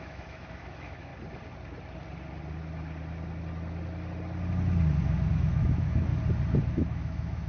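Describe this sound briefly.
A car driving along, with the steady low hum of its engine and road noise.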